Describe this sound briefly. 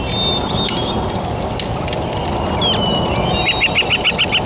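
Countryside ambience: scattered short bird chirps and trills over a steady low background, with a few sharp clicks.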